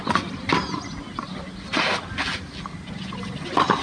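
Tennis balls being struck by rackets and bouncing on a clay court: sharp pops less than a second in and a louder one near the end, with a few smaller knocks after it.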